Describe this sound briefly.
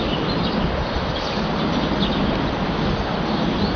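Steady outdoor background noise, a low rumble and hiss, with faint short bird chirps now and then.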